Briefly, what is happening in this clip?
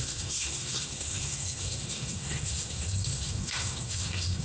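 Hot tadka of oil, mustard seeds, urad dal, dried red chillies and curry leaves sizzling as it is spooned from a small pan onto chutney. The sizzle comes in a few short hissing spurts.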